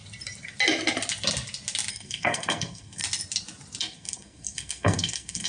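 Cumin seeds crackling and spluttering in hot oil as a jeera tadka (tempering), beginning about a second in with a sharp burst of pops and going on as irregular crackles.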